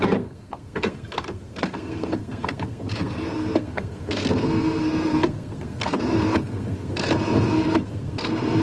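Rotary telephone dial being turned and whirring back, a string of about five short runs with brief pauses between them in the second half, after a few handset and cradle clicks early on.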